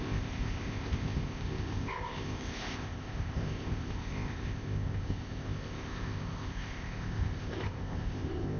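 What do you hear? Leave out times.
Komatsu PC75UU mini excavator's diesel engine running steadily as it digs a trench.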